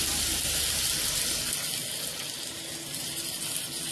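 Chicken pieces faintly sizzling in oil and curry powder in a hot frying pan, a soft, even hiss.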